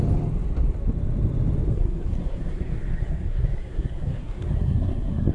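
Indian Challenger's V-twin engine running under way at road speed, heard from the bike with a low wind rumble. The engine note eases off about half a second in and comes back up near the end.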